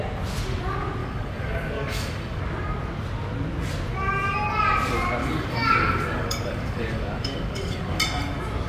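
Indistinct voices of several people in a large, echoing gym hall, with a few louder calls about halfway through and a few sharp knocks near the end.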